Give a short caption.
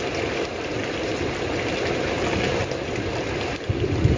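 Steady heavy rain falling.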